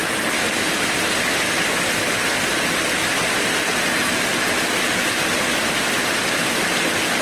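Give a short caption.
Steady rushing of a shallow stream running over rocks and stepping stones, mixed with the low hum of city traffic.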